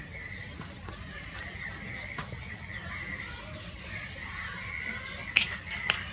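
White domestic rabbit eating fresh leafy greens with stems, faint chewing and nibbling over a steady background hiss. Near the end come two sharp clicks about half a second apart.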